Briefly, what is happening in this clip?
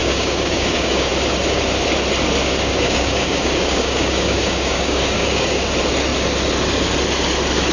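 Water gushing steadily from a tubewell pump's outlet pipe and splashing into a concrete tank. Under it a tractor engine hums as it drives the belt-driven pump at raised speed to test the new bore's full flow.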